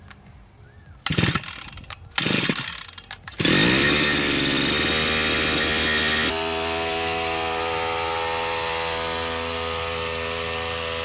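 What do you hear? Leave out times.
A DBL BD-328 brush cutter's 30.5cc single-cylinder two-stroke engine being started: two short bursts of sound.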